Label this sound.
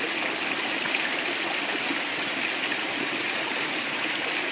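stream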